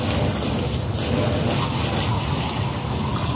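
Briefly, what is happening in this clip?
Water from a hose spraying and running inside the open cabinet of a Trane 15-ton packaged rooftop unit, a steady splashing hiss over a steady low rumble.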